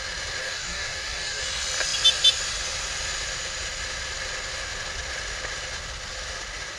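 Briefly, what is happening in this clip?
Steady running noise of a motorcycle ride heard from a camera mounted on the bike.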